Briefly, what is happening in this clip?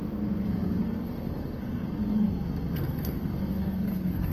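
Boat motor running steadily at low trolling speed, with a low hum throughout.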